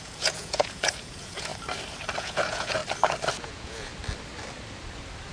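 Wooden spoon stirring a wet chili sauce in a wooden mortar, an irregular run of clacks and scrapes against the wood. It stops abruptly about three seconds in, leaving a faint, even background.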